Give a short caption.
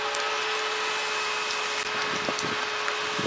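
A person eating noodles from a plate: a spoon and fork clink and scrape on the plate a few times, with mouth sounds of eating, over a steady hum with one constant tone.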